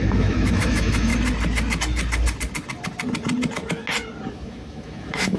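Chef's knife chopping a red onion on a wooden cutting board: quick, light taps of the blade on the wood, several a second, with a short pause near the end before the taps resume.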